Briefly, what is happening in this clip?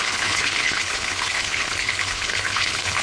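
Chika (Japanese surf smelt) deep-frying in hot oil without batter, a steady sizzle and fine crackle.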